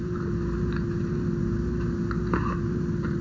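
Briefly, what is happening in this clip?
A steady, engine-like drone: one held tone over a rumbling hiss, broken by a few sharp clicks.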